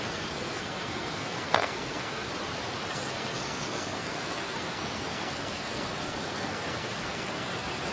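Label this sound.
river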